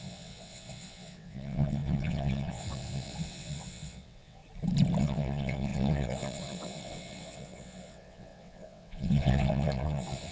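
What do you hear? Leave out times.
A scuba diver breathing through a regulator underwater.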